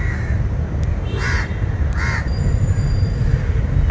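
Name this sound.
crow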